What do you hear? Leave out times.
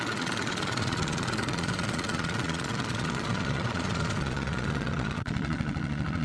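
Single-cylinder diesel engines of two-wheel walking tractors running hard under load, hauling trailers of rice sacks through a harvested paddy field, with a fast, even firing beat.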